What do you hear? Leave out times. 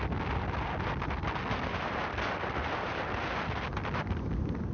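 Wind buffeting the microphone over a steady low rumble, as when filming from a moving car.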